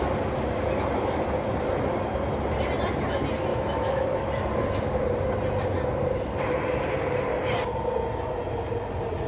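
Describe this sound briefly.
Singapore MRT East-West Line train running, heard from inside the carriage: a steady rumble with a steady hum.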